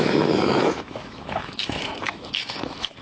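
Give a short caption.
Eggshell crackling and clicking as braised fertilized eggs (huozhuzi) are cracked and peeled by gloved hands.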